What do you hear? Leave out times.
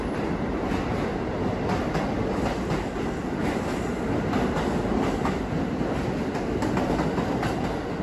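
Pullman Standard R46 subway train starting away from the platform.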